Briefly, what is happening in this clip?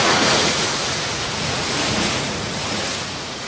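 Heavy ocean surf breaking against rocks.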